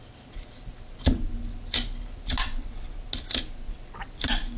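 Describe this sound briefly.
Kunwu Pulsar folding knife being worked open and closed by hand, with its new, stronger springs.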